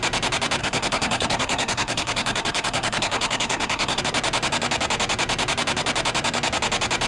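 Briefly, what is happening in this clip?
Spirit box sweeping through radio stations.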